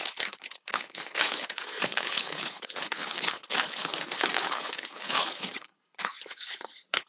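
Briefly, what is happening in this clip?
Plastic wrapping of a pack of yarn crinkling and crackling as it is handled and opened, in irregular spells with a few brief pauses.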